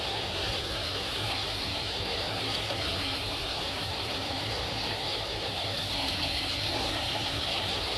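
Chevrolet 454 big-block V8 idling with the valve cover off, its valvetrain ticking in the open. A rocker arm is being adjusted with the engine running: its adjuster is tightened until that rocker's tick goes away, to set the hydraulic lifter's preload.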